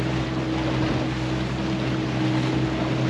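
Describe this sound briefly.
Boat motor running steadily with a low, even hum, and wind blowing across the microphone.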